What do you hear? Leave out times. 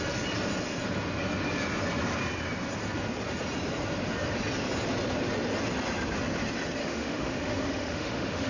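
Double-stack container well cars of a long freight train rolling steadily past, the wheels rumbling and clacking over the rail joints. Faint steady wheel squeal runs over the rumble.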